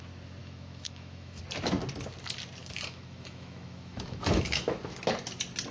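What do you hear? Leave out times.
Plastic drawers and shelves of a Samsung 4-door Flex refrigerator being handled.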